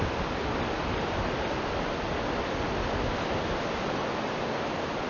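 Steady, even rush of sea surf on a sandy beach.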